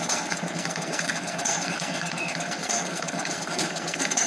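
A vintage stationary engine working a bucket milking machine: steady light mechanical ticking, with a sharp click about every 1.3 seconds.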